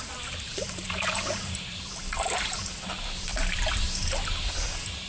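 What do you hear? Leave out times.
Lake water lapping and splashing against the shoreline rocks.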